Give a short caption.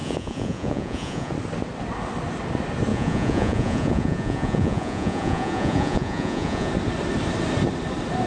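A Nankai Southern limited express electric train runs past the platform, a steady rumble of wheels on rails.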